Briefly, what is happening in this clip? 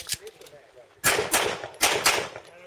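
Pistol firing a rapid series of shots in quick strings.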